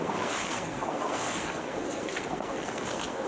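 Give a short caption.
Steady rush of a shallow river running over rock shoals.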